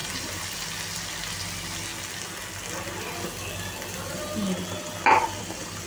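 Spiced onion-tomato gravy sizzling in a pan as water is added and a spatula stirs it, with one sharp knock about five seconds in.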